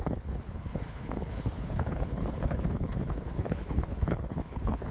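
Heavy wind buffeting the microphone on a moving motorbike, over the rumble of the bike and the road.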